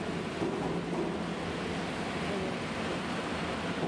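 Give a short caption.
Continuous potato brush washing machine running: a steady rush of water and wet potatoes tumbling against the stainless steel spiral rollers and trough.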